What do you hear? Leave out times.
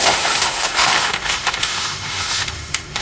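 Self-adhesive vinyl sheet being peeled from its backing paper and smoothed down onto a plastic sheet with a folded tissue to keep out air bubbles: irregular rustling, crinkling and rubbing.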